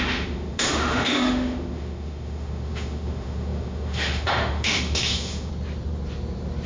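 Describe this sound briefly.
Electric chain hoist jogged in short bursts.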